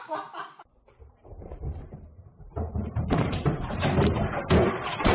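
Loud, continuous banging and rattling starting about two and a half seconds in, harsh and thin as picked up by a security camera's microphone.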